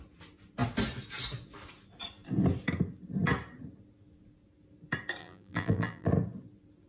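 A metal spoon scooping whipped egg-white meringue out of a glass bowl and dropping it into a ceramic bowl of batter. It scrapes and clinks against the bowls in three short bursts, with the sharpest clink near the end.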